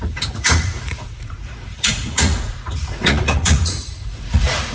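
Irregular sharp clicks and knocks of hard objects being handled, with a quick cluster of clicks a little past the middle and a dull low thump near the end.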